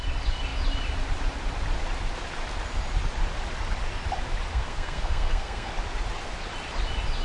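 Steady rush of flowing river water with wind buffeting the microphone, plus a few faint high peeps near the start and again near the end.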